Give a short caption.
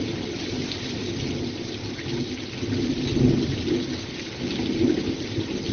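Heavy rain pouring down steadily.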